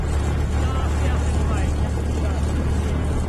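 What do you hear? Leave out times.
Motorcycle riding along at road speed.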